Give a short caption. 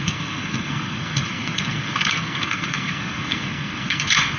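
Scattered light clicks and taps of kitchen utensils and metal dishes being handled on a steel counter.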